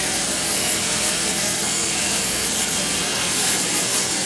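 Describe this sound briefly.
Milltronics HMC70 horizontal machining center face milling with a 6-inch face mill, 0.187 in deep at 315 rpm and a 26 in/min feed: a loud, steady cutting noise over the spindle's hum.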